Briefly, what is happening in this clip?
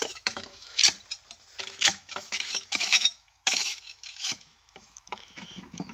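Hand tool scraping and knocking at a water fountain's structure to dismantle it.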